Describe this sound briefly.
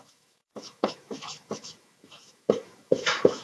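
Marker pen writing on a whiteboard: a few faint ticks.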